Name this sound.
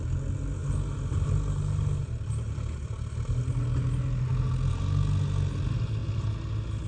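backhoe loader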